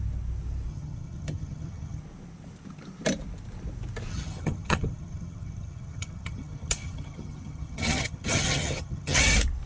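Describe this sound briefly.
Cordless drill-driver running in short runs, with clicks and knocks of tool against housing, as a mounting screw is driven into a car's heater blower motor housing under the dashboard.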